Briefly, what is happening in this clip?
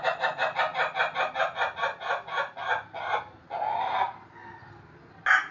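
Ayam ketawa (Indonesian laughing chicken) rooster crowing.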